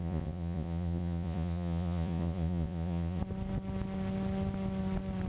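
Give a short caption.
Blade 350QX quadcopter's brushless motors and propellers running in flight, heard from the camera carried on the drone: a steady hum whose pitch wavers slightly as the throttle changes.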